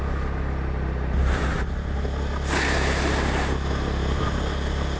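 Motor scooter's small single-cylinder engine running steadily while riding, under a constant rush of wind and road noise. Two brief rushes of hiss come about one and a half and two and a half seconds in.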